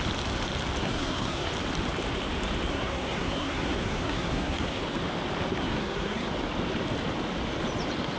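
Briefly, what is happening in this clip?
Thick rendang sauce simmering and sizzling in a cast-iron skillet over an open wood fire, a steady hiss with faint scattered crackles.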